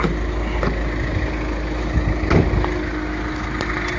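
Tata Nexon's tailgate shut with a single thump about halfway through, over a steady low background hum.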